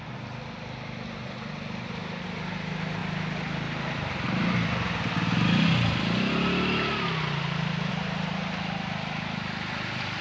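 Motorcycle engine drawing near, passing close about four and a half to six and a half seconds in, its pitch sliding down as it goes by, then riding away through floodwater with a hiss of water off its wheels.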